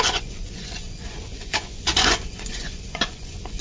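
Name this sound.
vegetable slicer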